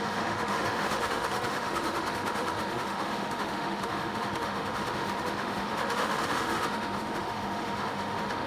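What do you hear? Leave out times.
Drill press motor running with a steady hum while a Forstner bit bores into a wooden board, the cutting noise swelling several times as the bit is fed down.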